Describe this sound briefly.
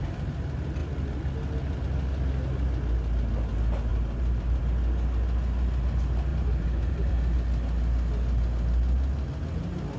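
A motor vehicle engine running nearby, a steady low rumble throughout.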